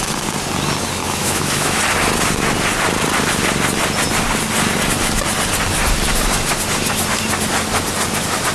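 A seal-point Siamese-type cat purring steadily while being stroked on the head and chin. The purr's fast pulses are plainest from about three and a half seconds in.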